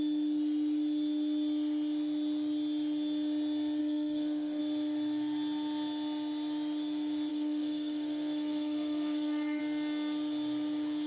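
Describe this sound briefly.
CNC router spindle motor running with a steady, unchanging whine.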